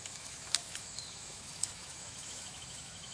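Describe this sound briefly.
Outdoor ambience of insects trilling steadily at a high pitch over a low rumble.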